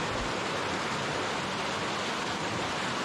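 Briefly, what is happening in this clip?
Rushing stream running fast over rocks: a steady, even rush of water.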